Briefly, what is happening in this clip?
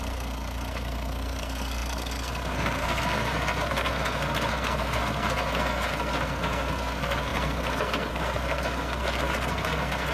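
Goldoni Star 90 compact tractor's diesel engine running steadily under load as it pulls a Cosmeco bed former through loose soil, shaping raised beds.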